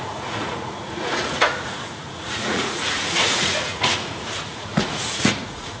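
Thin sheet of .050 3003 aluminum being handled and flexed at a bead roller: a few light knocks and clicks, with a scraping hiss from about two and a half to three and a half seconds in and again briefly later.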